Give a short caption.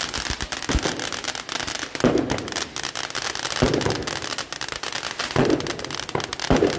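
Consumer fireworks. A ground firework sprays sparks with a continuous hissing crackle and regular thuds.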